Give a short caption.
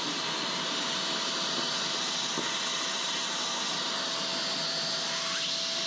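Vacuum cleaner running steadily, a motor whine under the rush of air, sucking up leaves and dust from around a car's radiator. The airflow hiss shifts now and then as the nozzle moves.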